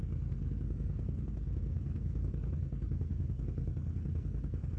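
Can-Am Outlander ATV engine idling close by: a steady low rumble that stays even throughout.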